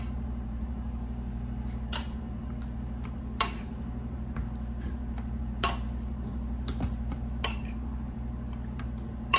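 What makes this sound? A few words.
spoon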